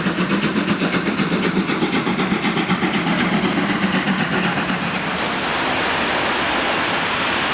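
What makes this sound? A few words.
steam locomotive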